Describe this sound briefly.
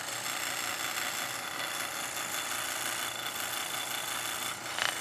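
An old Delta scroll saw running and cutting wood with a spiral blade, the blade chattering steadily up and down through a stack of three thin boards. A few brief louder rasps come as the blade bites harder.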